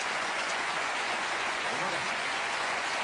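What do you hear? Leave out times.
Studio audience applauding steadily, with a few voices in the crowd.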